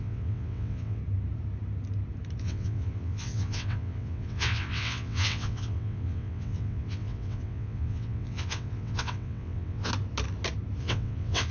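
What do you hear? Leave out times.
Plastic screen bezel of a Dell Inspiron laptop being pressed back onto the lid. Its clips snap in with scattered sharp clicks.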